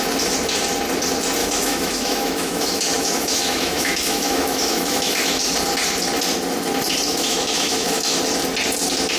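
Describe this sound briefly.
A thin stream of tap water splashing into a stainless steel sink.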